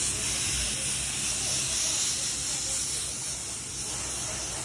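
Compressed-air blow gun hissing steadily as its nozzle is played over the surface of a paper print.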